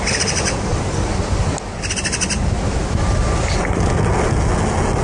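Eurasian magpie giving its harsh rattling chatter in two short bursts, about half a second in and again around two seconds in.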